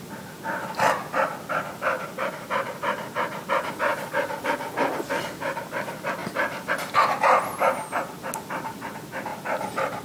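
A dog panting rapidly and steadily, about four to five breaths a second, starting about a second in.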